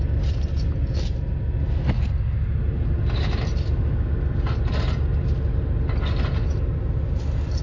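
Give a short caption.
A vehicle engine idling steadily.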